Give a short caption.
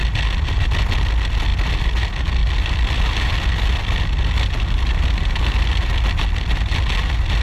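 A Harley-Davidson motorcycle cruising at steady road speed: constant wind rush buffeting the helmet-mounted microphone over the even drone of the V-twin engine.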